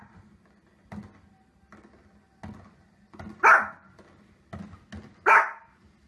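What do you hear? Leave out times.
A small fluffy dog barking.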